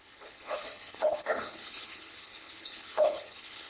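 Diced onions sizzling in hot oil in a pot: a high, steady hiss that swells about a second in and then eases, with a few light knocks.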